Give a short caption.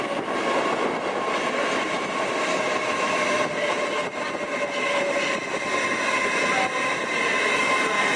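LNER Azuma high-speed electric multiple unit running slowly past, its wheels rumbling over the track with a steady whine that slowly falls in pitch.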